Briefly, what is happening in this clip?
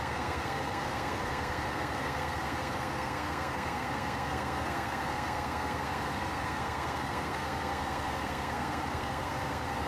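Scania P113HL fire truck's six-cylinder diesel engine running steadily, with a steady whine over it.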